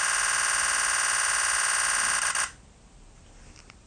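Nikon Z9's shutter sound repeating rapidly and evenly during a 20-frames-a-second continuous burst with the shutter release held down. It cuts off suddenly about two and a half seconds in as the burst stops.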